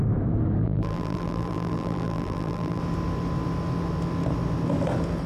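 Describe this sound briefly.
Skateboard on concrete.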